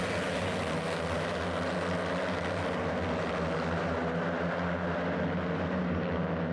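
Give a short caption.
A pack of Kawasaki Ninja 300 parallel-twin race bikes pulling away from the grid together, a loud dense mass of revving engines.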